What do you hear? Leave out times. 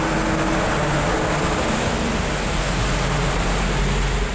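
Cars driving past on a wet road, their tyres hissing through the water over a low engine hum.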